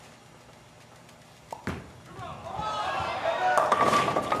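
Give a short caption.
A quiet hush.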